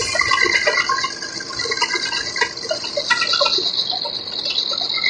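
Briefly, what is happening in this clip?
Gear-cutting machine tool at work with coolant flowing.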